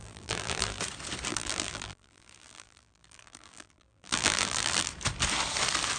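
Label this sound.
plastic bag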